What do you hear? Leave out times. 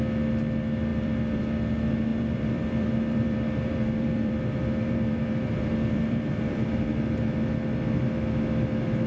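Steady cabin noise of a Boeing 737-800 climbing after takeoff: the drone of its CFM56-7B turbofan engines and the rush of airflow. Two steady hum tones sit over the rush.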